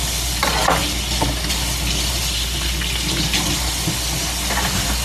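Baby Virginia opossum chewing a slice of apple: soft wet smacking and small clicks, with two sharper clicks about a second in.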